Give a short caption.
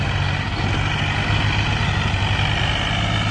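Diesel engines of a JCB backhoe loader and a Mahindra tractor running steadily while sand is loaded into the tractor's trolley.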